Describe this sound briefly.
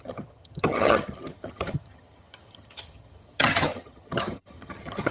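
Plastic wrapping and the cardboard of a retail trading-card box being torn open and crinkled by hand, in irregular rustling tears.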